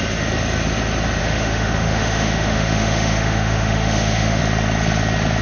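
Diesel engine of a loaded steel river cargo barge passing close by, running with a steady low drone. Over it comes the rush of its propeller wash churning the water.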